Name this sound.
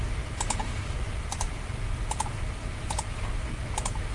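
computer mouse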